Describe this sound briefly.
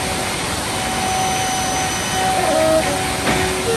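Steady rushing of a muddy, rain-swollen river in flood.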